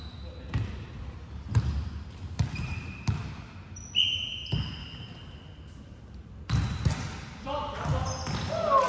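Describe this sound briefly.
Indoor volleyball play in a large, echoing sports hall: repeated sharp thuds of the ball being hit and bouncing, brief squeaks of court shoes on the wooden floor, and players shouting calls in two bursts.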